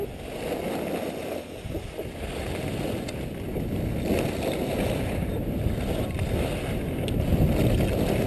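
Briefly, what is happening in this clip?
Wind buffeting the microphone of a skier's action camera during a fast downhill run, mixed with the rush of skis on packed snow.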